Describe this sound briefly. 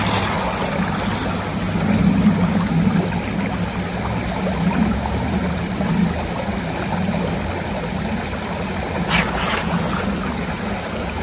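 Shallow creek water flowing and trickling steadily.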